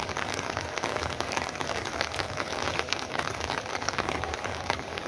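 Steady rainfall, with many sharp separate drop ticks close to the microphone over an even hiss of rain.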